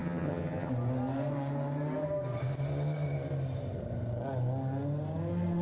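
Rear-wheel-drive competition car's engine running hard, its revs rising and falling.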